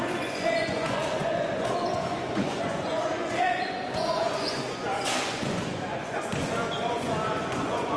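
Basketball drill in a large echoing gym: a basketball bouncing on the hardwood floor and sneakers squeaking, under indistinct voices. About five seconds in there is a louder impact at the rim as a player dunks.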